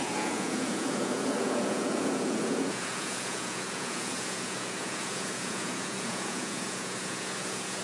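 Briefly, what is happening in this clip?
Pressure washer running steadily: a motor hum under the hiss of the water jet spraying a car's bodywork.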